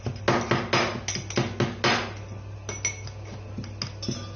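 Pestle pounding ginger, garlic and coriander in a mortar: sharp ringing strikes about four a second that stop about two seconds in. A few light metal clinks of a spoon against a pot follow.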